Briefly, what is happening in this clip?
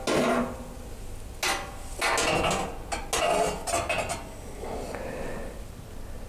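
Metal clinks and rattles of wire oven racks being knocked by a hand and a gas leak detector's gooseneck probe inside an oven.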